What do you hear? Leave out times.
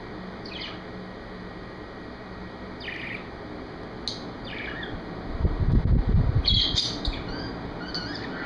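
Budgerigar singing in short, scattered chirps and tweets. A fan blowing on the microphone adds low rumbling wind gusts a few times.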